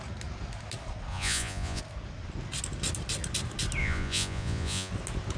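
Knife cutting an onion into small pieces: irregular crisp cuts and taps, with wind rumbling on the microphone.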